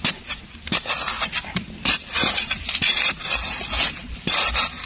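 A digging tool striking and scraping into soil while a cricket burrow is dug out: irregular sharp knocks mixed with gritty scrapes.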